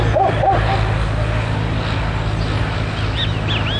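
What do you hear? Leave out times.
Birds calling in several short bursts of quick notes.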